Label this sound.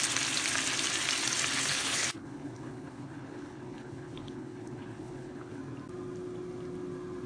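boiling water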